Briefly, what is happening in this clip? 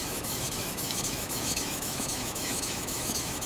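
Steel knife edge, a Hatsukokoro 210 mm gyuto, scraping back and forth on a wet Suehiro Cerax 1000 grit whetstone in a steady run of strokes. It is raising a burr along the heel section of the secondary bevel on this medium stone.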